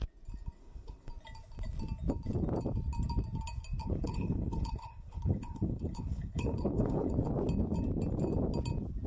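Many livestock bells clinking irregularly, many strikes overlapping, over a dense low noise that grows louder about two seconds in and again past the middle.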